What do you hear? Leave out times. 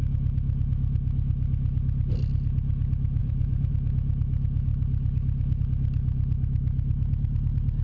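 Subaru Liberty RS Turbo's EJ20 turbocharged flat-four heard right at the tailpipe of its 3-inch Hi-Tech aftermarket exhaust.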